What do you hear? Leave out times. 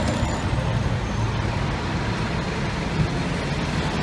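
City street traffic: cars and a fire engine driving through an intersection, a steady low engine rumble with road noise.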